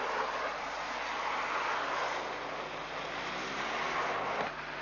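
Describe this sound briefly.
Racing car engines on a snow circuit, revving hard as cars pass one after another. The engine noise swells and fades several times, its pitch climbing and dropping through the gears.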